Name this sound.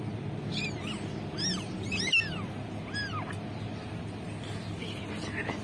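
kitten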